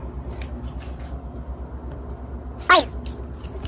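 Small Maltese dog nosing and pawing at the edge of a door to push it open: faint scratching and rustling. One short squeak falls sharply in pitch about three seconds in.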